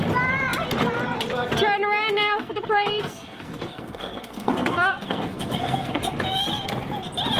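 Young children's high-pitched voices calling out, some notes drawn out long, over the low rumble of plastic ride-on toy car wheels rolling across paving slabs.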